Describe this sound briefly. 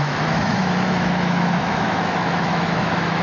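Car engine running under way.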